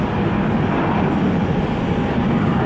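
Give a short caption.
Jet engines of an Airbus A320-family airliner at takeoff power.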